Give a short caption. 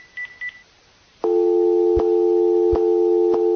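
Telephone line tones as a recorded phone call ends.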